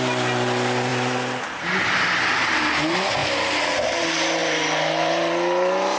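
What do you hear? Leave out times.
Sports car's engine running hard at a steady pitch.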